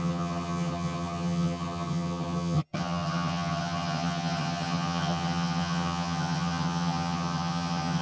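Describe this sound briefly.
Mercury outboard motor running steadily at speed, a low drone with higher whining tones over it, along with the rush of the boat's wake.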